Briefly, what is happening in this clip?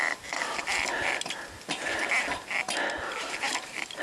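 Crampon points clanking and scraping on aluminium ladder rungs as climbers step across a crevasse, an irregular run of sharp metallic clicks and scrapes.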